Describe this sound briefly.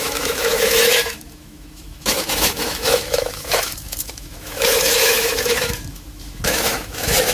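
Crushed-stone coarse aggregate poured from a metal scoop into a steel measuring bucket, clattering and rattling.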